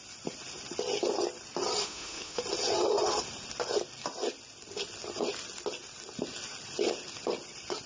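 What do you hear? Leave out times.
Steel ladle scraping and knocking against a metal kadai while chopped vegetables sizzle in hot oil.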